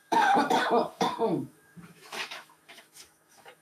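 A woman coughing three times in quick succession, then a few faint rustles as paper is handled.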